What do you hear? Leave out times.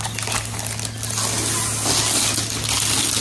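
Clear plastic sleeve crinkling and rustling in her hands as it is slid off a rolled diamond-painting canvas.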